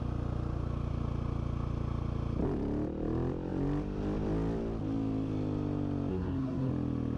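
Husqvarna 701 Supermoto's big single-cylinder four-stroke engine running steadily through Wings aftermarket silencers, then a sharp throttle opening about two and a half seconds in. The revs climb for a couple of seconds and then slowly fall away as the front wheel is lifted in a wheelie. The owner thinks the silencers need repacking.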